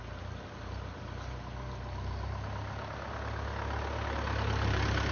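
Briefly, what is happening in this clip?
Water jet hissing as it is forced through a locomotive radiator core during flushing, in two spells.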